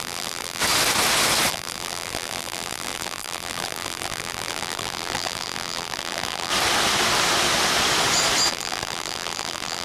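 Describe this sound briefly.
Heavy rain falling steadily on a grass lawn and trees, an even hiss.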